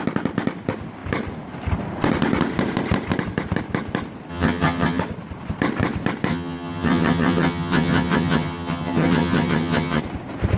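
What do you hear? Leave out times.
Sustained automatic gunfire.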